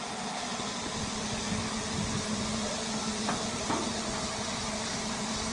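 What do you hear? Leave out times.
An engine running steadily with a low hum, with a few sharp knocks along the way.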